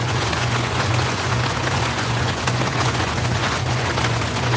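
Steady rain, an even hiss of falling drops, with a low hum underneath that throbs at an even pace.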